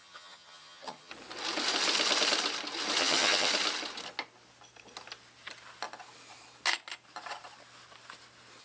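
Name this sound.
sewing machine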